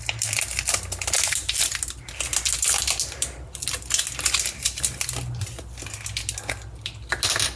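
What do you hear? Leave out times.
Candy wrapper crinkling and tearing in many short, irregular crackles as it is picked and pulled open by hand.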